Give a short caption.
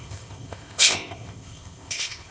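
Metal pipe gates of a livestock pen knocking and clanking as animals bump them: about six sharp, irregular knocks with a short ring.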